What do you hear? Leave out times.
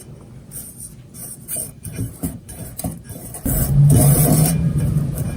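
Fingers rubbing a piece of butter around the inside of a metal cake tin to grease it.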